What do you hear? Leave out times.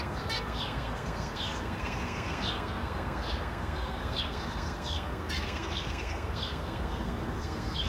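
Budgerigars and zebra finches calling.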